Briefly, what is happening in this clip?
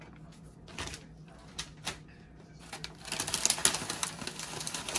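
Crisp tortilla chips clicking and crackling as they are handled and laid by hand onto a metal baking sheet, in several short bursts of rustling with sharp clicks between.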